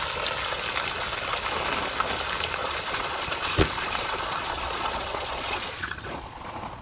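Water spraying and gushing from the open, broken ends of a garden drip-irrigation line into soil, a steady hiss that dies down about six seconds in.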